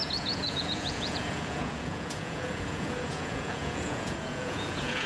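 Volvo FH 540 tipper truck's diesel engine running steadily as the loaded bed tips up, with a few bird chirps in the first second or so. About five seconds in, a rushing hiss joins as the gravel load begins to slide out of the bed.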